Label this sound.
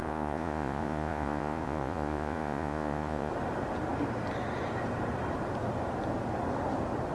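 train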